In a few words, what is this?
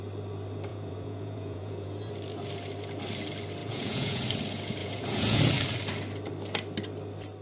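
sewing machine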